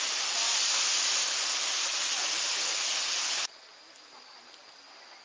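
Waterfall rushing: a steady, loud hiss of falling water. About three and a half seconds in it cuts off abruptly to a much quieter background with a faint, steady high-pitched drone.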